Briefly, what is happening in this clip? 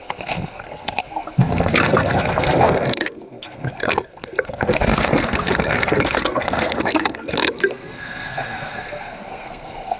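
Scuba diver breathing underwater through an open-circuit regulator.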